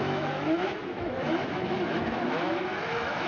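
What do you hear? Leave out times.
Two drift cars tandem drifting. Their engines run at high revs, the pitch swinging up and down with the throttle, over the screech of sliding tyres.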